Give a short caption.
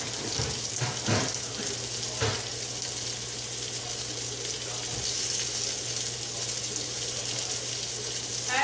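Food sizzling steadily in a frying pan on the stove.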